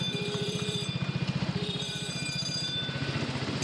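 Ride-on miniature railway train running, its locomotive giving a steady, rapid low pulsing, with thin high whining tones that come and go.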